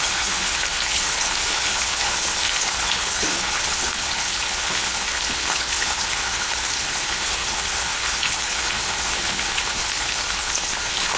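Chopped onions, curry leaves and green chillies sizzling faintly in hot oil in a frying pan: a steady hiss with scattered small pops and crackles.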